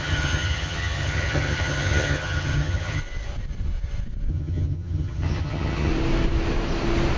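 A loud, steady low rumble of wind buffeting the microphone and the noise of a moving vehicle.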